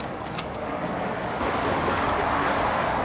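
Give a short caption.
Road traffic on a busy boulevard: cars driving past.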